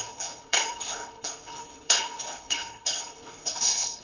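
Metal spoon stirring dry-roasting whole spices in a metal cooking pot, giving several sharp clinks against the pot about a second apart, with scraping between them.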